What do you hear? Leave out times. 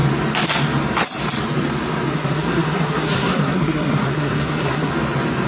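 A steady low machine hum runs throughout.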